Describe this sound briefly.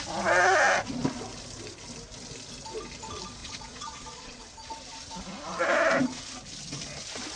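A flock of sheep penned in a barn.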